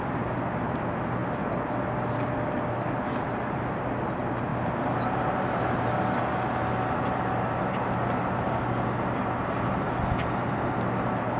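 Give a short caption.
Steady rushing of river water below a hydroelectric dam, with a constant low hum under it and short high chirps repeating throughout.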